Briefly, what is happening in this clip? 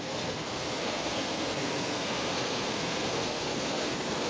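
Water pouring over a low concrete weir and churning into whitewater below: a steady rush.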